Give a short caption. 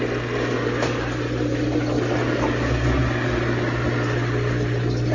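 Built-in drain pump of a KUPPET twin-tub mini washing machine running with a steady hum, emptying the wash tub through its drain hose: water pours from the hose into a toilet bowl.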